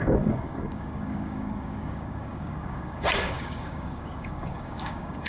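Fishing rod cast from a kayak: a swish of rod and line about three seconds in, then a single sharp click a couple of seconds later. Low thumps near the start sit over a steady low rumble.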